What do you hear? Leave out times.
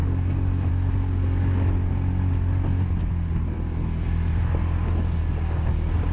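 A vehicle engine running steadily.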